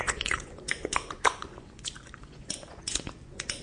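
Close-miked ASMR mouth sounds: irregular wet clicks and smacks of lips and tongue, several to the second.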